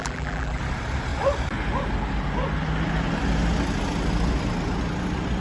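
Roadside traffic noise: a steady low rumble, with a vehicle engine's hum coming in about halfway through. A few short, faint chirps sound in the first half.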